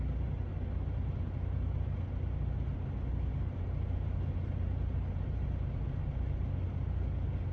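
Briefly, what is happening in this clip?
Steady low rumble of a truck's engine and road noise heard from inside the moving cab, with a faint low throbbing underneath.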